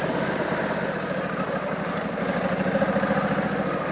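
2020 Honda Africa Twin's parallel-twin engine running at low speed, easing off slightly about half a second in and picking up again about two and a half seconds in.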